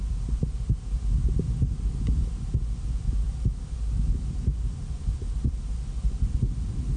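A human heart beating, heard through the diaphragm of an MDF ProCardial cardiology stethoscope held on the chest: regular, clear heartbeats over a steady low rumble.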